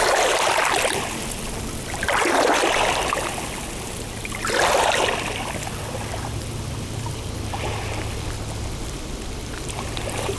Kings, Subd. B, NS, Canada - High tide rippling stones at the base of the red cliff
A cove reached by wooden steps down the red earth cliffs of the Blomidon National Park. The sea here is part of the Minas Basin, which has the highest tidal rise and fall in the world. Even during this recording it has risen 4cm and swamps the microphones, which fortunately don't seem to mind so much.